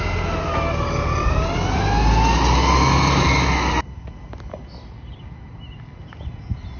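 Natural-gas garbage truck driving away, its engine running with a whine that rises in pitch as it speeds up. The sound cuts off suddenly about three and a half seconds in, leaving a faint outdoor background with a few light clicks.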